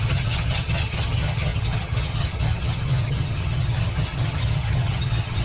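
Corvette C6 Z06's LS7 V8 idling unevenly while running on only a few cylinders. Its lifters are pumped up and holding the valves open, so several cylinders make no compression.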